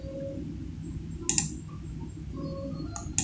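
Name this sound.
computer mouse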